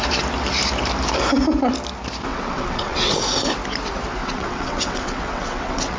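Close-up eating sounds: chewing a mouthful of rice and kimchi stew, with scattered light clicks of chopsticks and a spoon against plastic containers. A short louder mouth sound comes about one and a half seconds in.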